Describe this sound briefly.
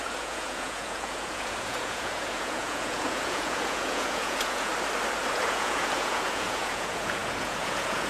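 Sea surf washing against a rocky shore.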